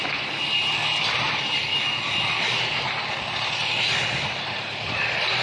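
Footsteps on concrete, about one every second and a half, over a steady machine drone with a low hum.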